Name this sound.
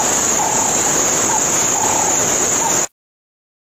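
insects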